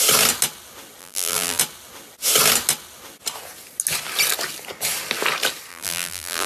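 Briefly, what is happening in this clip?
Hands squeezing, pressing and pulling slime, making quick runs of small crackles, clicks and crunches.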